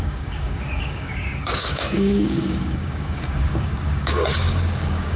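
Small metal spoon scraping in a tin of powder and clinking against the tin rim and glass mugs while powder is spooned out, with a light clink about one and a half seconds in and another about four seconds in, over a low steady hum.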